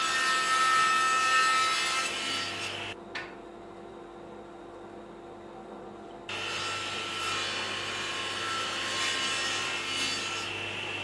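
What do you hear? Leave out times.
Table saw ripping a thin hardwood strip.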